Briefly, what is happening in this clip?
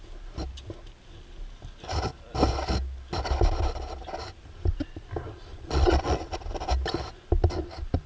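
Thick mud being scraped and pulled by gloved hands from a KTM dirt bike's front wheel, which is packed solid with mud.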